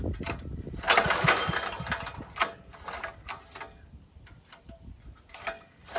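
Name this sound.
diesel engine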